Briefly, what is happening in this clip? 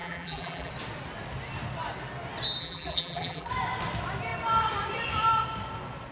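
High-pitched voices of volleyball players and spectators calling out in a gym, with a few sharp smacks of a volleyball being hit or bouncing on the hardwood floor.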